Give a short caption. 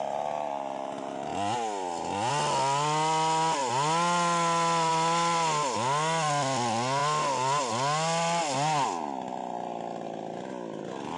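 Two-stroke chainsaw with a 22-inch bar felling a mahogany tree.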